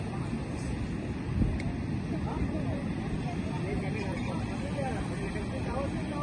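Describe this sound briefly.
Indistinct voices of people talking in the background over a steady low rumble.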